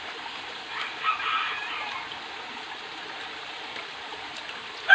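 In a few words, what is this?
rooster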